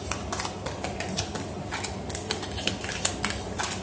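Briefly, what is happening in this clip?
Tarot cards being handled on a table.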